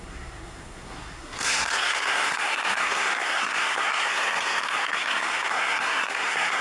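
After a short hush, an audience breaks into applause about one and a half seconds in and keeps clapping steadily.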